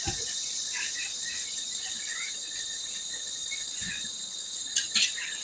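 Steady high-pitched chirring of insects, with scattered faint bird chirps. Two light knocks sound about five seconds in, from the concrete hollow blocks being handled.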